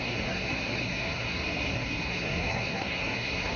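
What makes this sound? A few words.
jet engine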